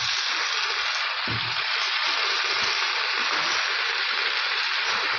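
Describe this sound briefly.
Spinach leaves and onions sizzling steadily in hot oil in a frying pan as the fresh leaves start to wilt, with a few soft knocks.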